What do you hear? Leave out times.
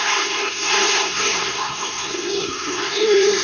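Small quadcopter's four brushless motors and propellers hovering, a steady buzzing whine whose pitch wavers up and down as the throttle is corrected.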